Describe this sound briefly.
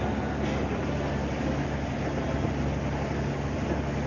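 Tour boat's engine running with a steady low hum, under the rush of water churning along the hull and wind on the microphone.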